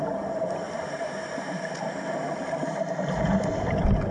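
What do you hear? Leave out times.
Underwater sound on a scuba dive.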